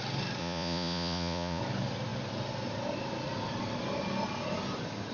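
Steady low hum over a faint, even background noise, with no distinct events.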